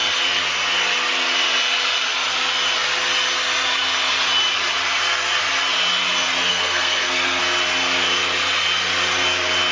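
Electric orbital polisher running steadily at speed five to six, its foam pad rubbing polish over car paint.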